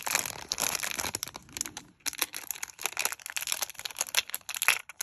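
Small clear plastic bag crinkling and crackling irregularly as fingers handle and open it.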